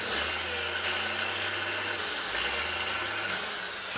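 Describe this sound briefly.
Several school bus engines running and revving, their pitch rising and falling, as the buses drive in a demolition derby.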